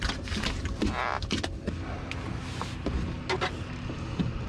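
Knocks, clicks and rustles of handling a landing net and a freshly caught bass on a bass boat's deck, with a sharp knock about a second in, over a steady low hum.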